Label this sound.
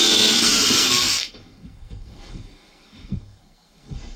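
cordless drill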